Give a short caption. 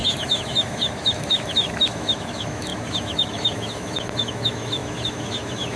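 Muscovy ducklings peeping.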